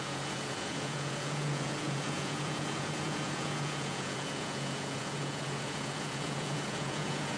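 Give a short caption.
Twin Scania 12-litre six-cylinder diesel engines of a fast powerboat running hard at speed, under a steady rushing noise of wind and water.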